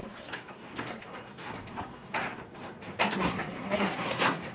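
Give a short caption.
A young bull tethered by a chain at a feed trough, moving about so that the chain and stall fittings clank and knock irregularly.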